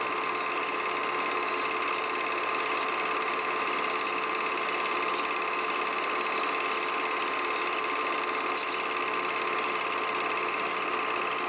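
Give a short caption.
Steady mechanical whir of a small machine running.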